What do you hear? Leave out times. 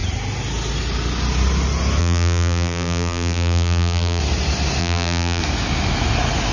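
Road traffic: a steady low rumble.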